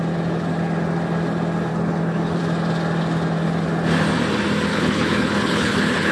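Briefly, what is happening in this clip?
Claas Lexion combine harvester running steadily while cutting wheat.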